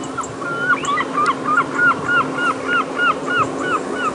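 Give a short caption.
Geese honking.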